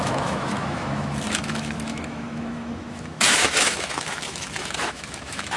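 Brown paper bag crinkling and rustling as it is handled and opened, with a loud burst of crinkling about three and a half seconds in and sharp crackles after it.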